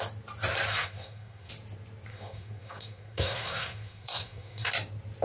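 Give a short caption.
A metal spoon scraping and clinking against a stainless steel mixing bowl while working thick chocolate cookie dough, in irregular strokes.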